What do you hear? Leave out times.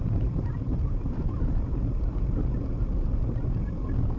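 Steady low rumble of road and engine noise inside a moving Maruti Suzuki WagonR, picked up by its dashcam microphone while driving on the highway.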